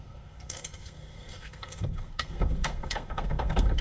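Scattered light metallic clinks and knocks, about half a dozen, as the front spindle and heavy brake rotor assembly is wiggled by hand and slides down off the bottom of the strut, with a low rumble in the last second or so.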